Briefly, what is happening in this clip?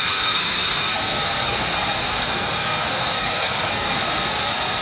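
F-35B Lightning II jet engine running at taxi power.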